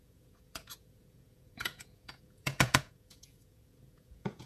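A metal spoon tapping against plastic containers as spoonfuls of yogurt are scooped from a tub into a mini chopper bowl: a handful of light clicks, the loudest cluster about three seconds in.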